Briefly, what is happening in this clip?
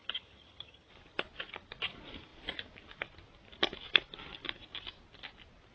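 Crinkling, rustling and tearing of a plastic ready-meal pouch being handled and opened: a run of small irregular crackles.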